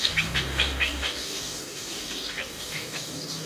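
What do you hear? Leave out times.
Streak-eared bulbul calling.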